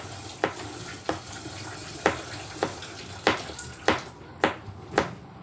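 Kitchen knife slicing garlic cloves and tapping the cutting board, about ten sharp clicks at roughly two a second, over a steady hiss.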